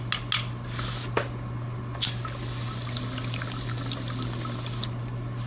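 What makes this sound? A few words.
bong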